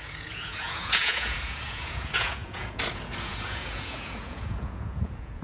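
Brushless electric motor of an RC short course truck (2845 size, 5900 kV, on a 3S battery) whining up in pitch as it accelerates hard. Several sharp clatters follow in the next couple of seconds as the truck tumbles onto its roof on concrete, and the motor then falls silent.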